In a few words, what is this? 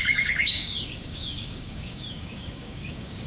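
birds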